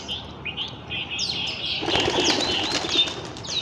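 Small birds chirping over and over in the background with short, high calls, and a brief rush of noise about halfway through.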